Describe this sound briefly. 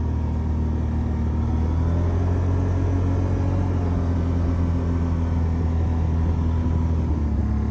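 CFMoto ATV engine running, heard from on board while riding, its note stepping up and down a few times with the throttle.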